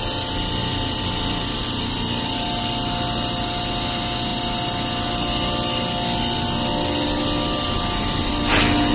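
Steady hum of machinery running in a ship's pump room, with several constant tones over a wide noise. A short knock about eight and a half seconds in, after which the hum is a little louder.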